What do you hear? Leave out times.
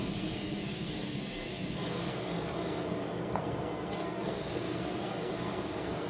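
Compressed-air paint spray gun spraying catalyzed boat paint.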